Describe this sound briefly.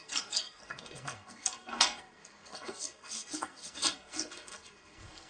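Clattering of hard objects being handled.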